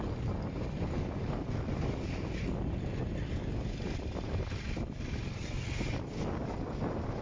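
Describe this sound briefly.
Vehicle engine running at a steady speed with a constant low hum, under heavy wind noise on the microphone, as when riding along.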